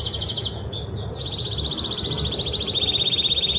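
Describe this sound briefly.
Belgian canary singing: long phrases of fast, high trills and rolled repeated notes, broken by short pauses.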